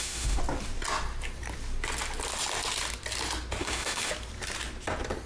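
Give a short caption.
Trading-card packs and their box packaging being torn open and handled.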